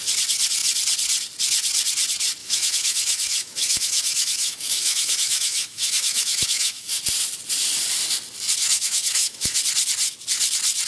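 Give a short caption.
A turned elm egg rubbed by hand on an abrasive pad.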